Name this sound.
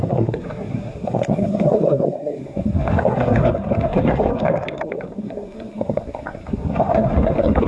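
scuba regulator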